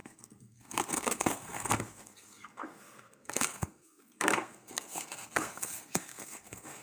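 A cardboard box being cut and torn open with a serrated knife and its flaps pulled and handled: irregular scraping, tearing and rustling of cardboard in short spells, with a sharper knock or scrape about four seconds in.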